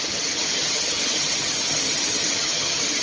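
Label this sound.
stream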